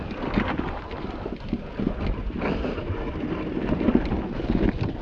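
Wind buffeting the microphone, with scattered knocks and rattles of a mountain bike on rock.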